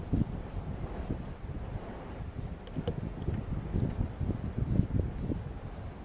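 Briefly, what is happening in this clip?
Strong gusting wind buffeting the microphone, a rumbling, uneven rush that rises and falls.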